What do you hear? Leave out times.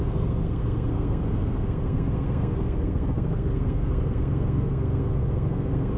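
Helicopter engine and rotor running steadily, a loud unbroken drone with a constant low hum.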